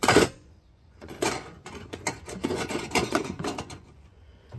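Metal camp utensils clattering against each other and the nested stainless steel pots as they are pushed down the side of the packed chuck box: one loud clatter just after the start, then a run of lighter clinks.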